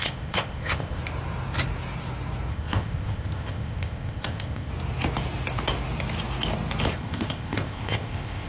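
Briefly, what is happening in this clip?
Hoof knife paring the sole and frog of a horse's hoof: a run of crisp, irregular clicks and snaps as the horn is cut, over a steady low rumble.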